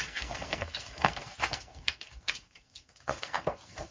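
Pages of a picture book being opened and turned: an irregular run of paper rustles and small taps, quieter near the end.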